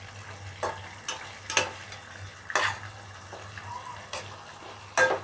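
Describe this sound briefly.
Metal spoon stirring a thick curry in a steel kadai, knocking and scraping against the pan in short, irregular clinks.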